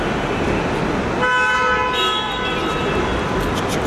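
A car horn honks once, a single steady honk of about a second and a half starting about one and a half seconds in, over steady road-traffic noise.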